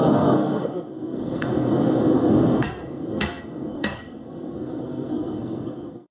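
A steady roar, fitting the lit gas forge's burner, for the first few seconds, then three sharp hammer strikes on metal, a little over half a second apart, each with a brief ring.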